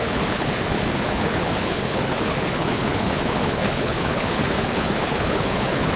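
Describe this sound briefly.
Insects chirping in one steady, thin, high-pitched note over an even background rush of river water.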